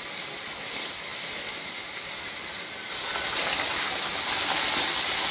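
Kefir-dough pirozhki frying in shallow hot oil in a frying pan: a faint, steady high sizzle that grows louder about three seconds in.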